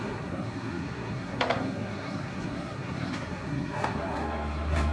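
A kitchen knife striking a wooden chopping board a few times as a root is sliced, with single sharp knocks spaced about a second or more apart, over a steady low hum that grows louder about four seconds in.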